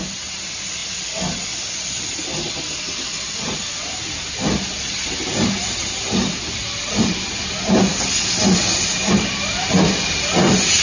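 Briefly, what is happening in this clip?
Standing GWR Hall-class steam locomotive hissing steadily.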